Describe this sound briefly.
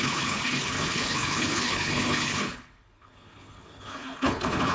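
A power driver drives 100 mm 14-gauge screws into timber.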